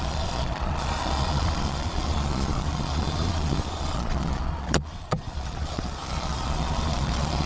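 Ride noise of a Sur Ron X electric dirt bike on a dirt singletrack, mostly low wind rumble on the helmet-mounted microphone over tyre and chassis rattle. Two sharp knocks, about a third of a second apart, a little past halfway through.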